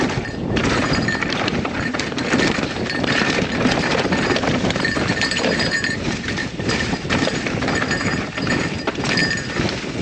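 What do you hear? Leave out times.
Mountain bike riding down a dirt forest trail.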